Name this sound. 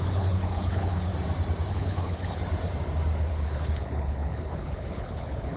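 diesel locomotive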